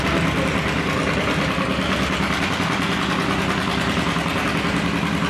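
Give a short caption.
John Deere G's two-cylinder engine running hard under load as it pulls a weight-transfer sled.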